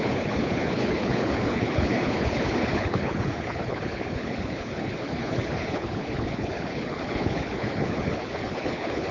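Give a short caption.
Surf breaking and washing up a sandy beach in a steady, continuous rush, with wind buffeting the microphone.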